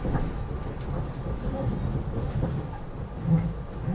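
Steady low rumble of a SEPTA Regional Rail passenger car in motion, heard from inside the car.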